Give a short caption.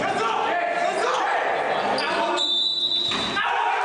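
A basketball bouncing on a gym floor during a game, amid players' voices in a large hall.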